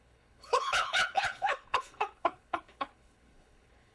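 A man laughing: a quick run of about a dozen short laugh pulses, starting just under a second in and dying away about three seconds in.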